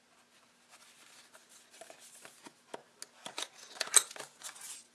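Small cardboard product box handled and its end flap worked open by hand: a string of light clicks, scrapes and paper rustles starting about two seconds in, loudest about four seconds in, then stopping.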